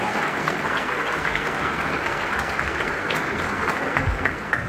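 Audience applauding in a concert hall, with one person's claps close by standing out in the second half.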